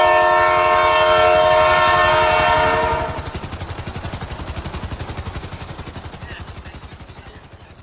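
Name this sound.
train horn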